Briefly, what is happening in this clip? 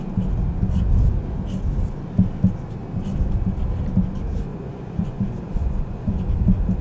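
Pencil writing on paper: faint, irregular scratching with light taps as numbers and brackets are written out.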